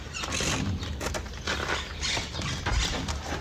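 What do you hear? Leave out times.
White rhinoceroses moving on dry dirt, with crackling, scuffing noises of feet and bodies on the ground.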